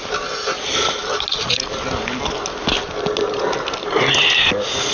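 Crunching and scraping on snow-covered lake ice from someone moving and handling gear, with a couple of sharp clicks about one and a half seconds in and a louder rasping scuff about four seconds in.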